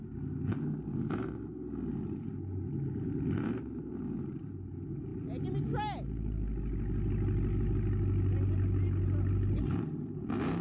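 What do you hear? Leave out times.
Dodge Charger's V8 exhaust, revved repeatedly at a standstill, with long held revs and drops back toward idle between them.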